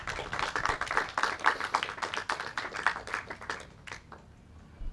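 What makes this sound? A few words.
applause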